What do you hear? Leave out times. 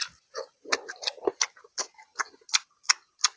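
Close-miked wet chewing and lip-smacking of rice and fish curry, with fingers squishing rice into gravy on a steel tray, a steady run of short wet clicks.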